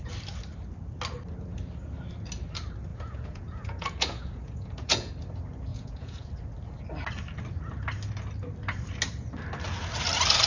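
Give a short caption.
Scattered light metallic clicks and knocks as a floor jack is worked under the car and the wheel is handled.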